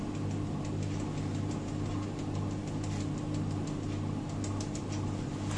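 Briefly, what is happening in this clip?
Light, irregular finger taps on a small metal mesh sieve, shaking cocoa powder through it, over a steady low hum.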